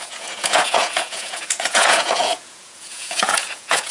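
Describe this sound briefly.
Rustling and light clattering of small objects being handled, with scattered clicks and knocks, as someone rummages for a pair of scissors.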